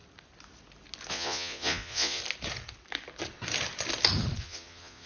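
Hands kneading and squishing glittery slime packed with foam beads: a dense run of small crackles and pops with sticky squelches, starting about a second in and dying away near the end, with one deeper squelch about four seconds in.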